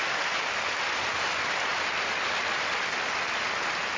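A large arena crowd applauding, a steady mass of clapping that eases off slightly near the end.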